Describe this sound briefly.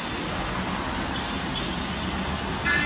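Automatic car wash gantry running: its rotating brushes and drive motor make a loud, steady whirring noise over a constant low hum.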